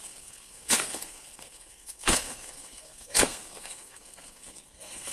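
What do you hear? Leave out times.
Dry dead twigs and brush rustling and snapping as they are pulled and broken by hand.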